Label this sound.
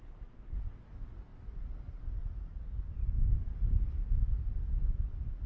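street traffic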